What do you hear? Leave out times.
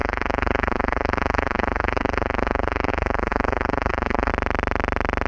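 A steady, unchanging buzzing hum with many overtones.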